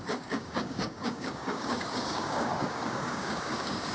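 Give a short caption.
Steam locomotive exhausting hard as it pulls a train away.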